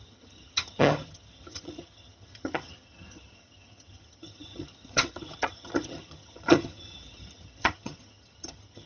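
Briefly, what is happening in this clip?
Irregular clicks, taps and rustles of small plastic and metal parts being handled: a drill battery's terminal block and wired 18650 lithium-ion cells moved and fitted by hand on a workbench.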